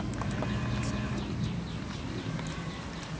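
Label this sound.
chicken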